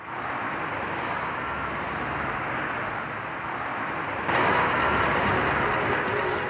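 Road traffic noise, a steady wash of passing vehicles that fades in at the start and grows louder a little past halfway.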